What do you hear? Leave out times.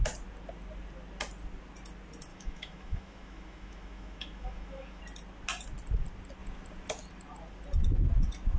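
Irregular clicks from a computer mouse and keyboard as CAD commands are entered, mixed with a few louder low, muffled thumps.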